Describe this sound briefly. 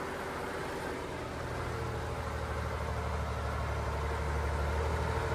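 Praga V3S military truck's air-cooled Tatra six-cylinder diesel engine pulling steadily along a rough dirt track, heard from the cab.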